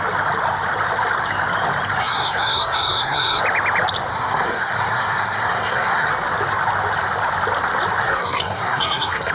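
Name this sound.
birds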